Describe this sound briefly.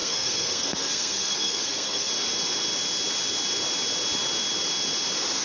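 Dog grooming blow dryer running steadily, drying a poodle puppy's coat. It makes a loud rush of air with a thin high whine over it.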